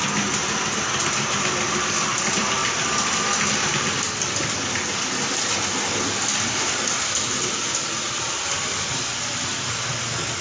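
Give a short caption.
Märklin HO model train running on the layout.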